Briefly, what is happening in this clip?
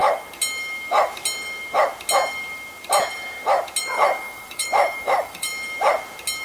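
A dog barking over and over in short, irregular volleys with brief pauses, over a few faint steady hums.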